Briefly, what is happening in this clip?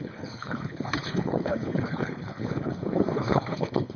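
Wind noise on the microphone over the splash and dip of oars as a small inflatable pontoon boat is rowed across shallow water.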